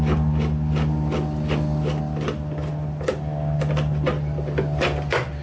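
A scatter of light clicks and taps from small parts being handled as a printed circuit is fitted onto a plastic instrument cluster housing, with a few sharper clicks near the end. A steady low hum runs underneath.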